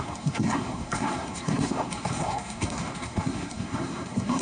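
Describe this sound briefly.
Hoofbeats of a ridden horse on soft dirt arena footing.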